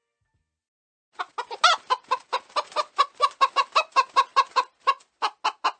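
Chicken clucking: a fast run of short, evenly spaced clucks, about five a second, starting about a second in, with one louder cluck near the start.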